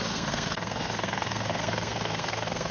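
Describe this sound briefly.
Bell CH-146 Griffon helicopters running on the ground: a steady high turbine whine over the rapid beat of the main rotor.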